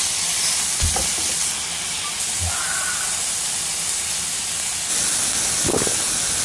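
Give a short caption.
Wagyu beef slices sizzling steadily on a hot round slotted grill plate over a portable gas burner, with a few short clicks and taps from chopsticks turning the meat.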